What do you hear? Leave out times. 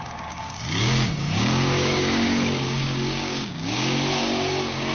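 Monster truck engine running hard as it drives through a mud pit.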